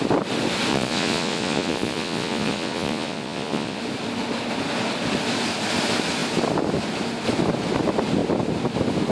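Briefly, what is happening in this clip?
Storm seas breaking against and washing over the stern deck of an emergency response and rescue vessel, with wind buffeting the microphone. The water and wind noise surges and eases over a steady low hum from the ship.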